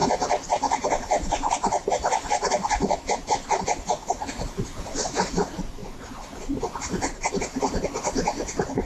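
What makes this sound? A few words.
ballpoint pen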